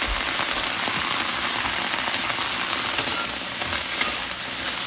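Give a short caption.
Broccoli and bell pepper strips sizzling as they stir-fry in a nonstick pan, with a steady hiss.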